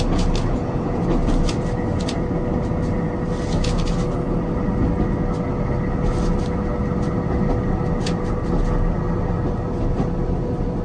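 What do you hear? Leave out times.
Narrow-gauge railway carriage in motion: a steady rumble of wheels on the rails, with a steady hum and frequent sharp clicks and rattles.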